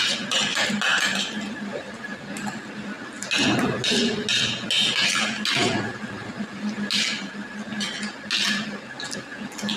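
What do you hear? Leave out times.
Metal spoon and fork clinking and scraping against dinner plates as two children eat noodles: irregular sharp clicks, some in quick clusters, over a faint steady hum.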